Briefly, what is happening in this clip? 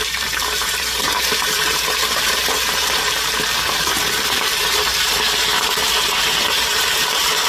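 Macaroni and green onions sizzling in hot oil in a stainless steel pot, with a wooden spoon stirring and scraping through them.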